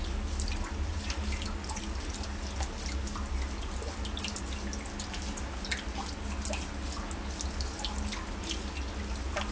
recorder held in a massive metal pitcher used for collecting rain water. it resonates beautifully when rain drops hit the surface of the water. (roland r-07)
22 September 2018, 14:45